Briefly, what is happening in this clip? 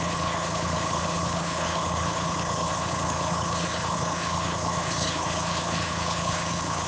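Compressed air blowing steadily through an airbrush to dry the fresh paint on a lure, a loud hiss.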